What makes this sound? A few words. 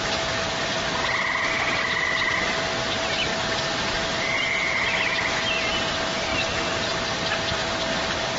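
animal trill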